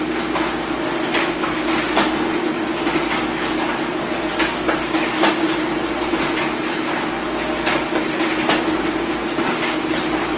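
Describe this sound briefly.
HP LaserJet Pro M402d laser printer running a two-sided print job: a steady motor hum with frequent irregular clicks and clacks as sheets are fed through.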